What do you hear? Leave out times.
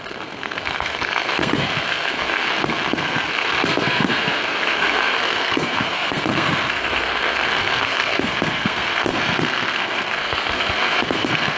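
Daytime aerial fireworks bursting.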